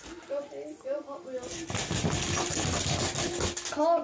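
Die-cast Hot Wheels monster trucks racing down an inflatable air mattress: from about halfway through, a dense run of clattering, scraping noise as the toy trucks roll and tumble. Quiet murmured words come first.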